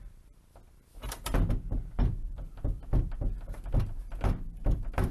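A door being pushed and pulled but not opening, knocking against its frame in a run of sharp thuds, about ten of them in four seconds, starting about one and a half seconds in.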